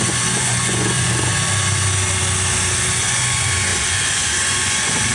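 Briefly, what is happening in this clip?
Electric drill with a mixing rod running steadily at speed, churning flour and liquid into batter in a plastic bucket: a constant motor hum with a steady high whine.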